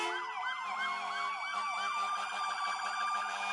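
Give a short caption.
Several emergency vehicle sirens sounding at once as fire apparatus and ambulances pull out, their fast yelping sweeps and slower rising-and-falling wails overlapping.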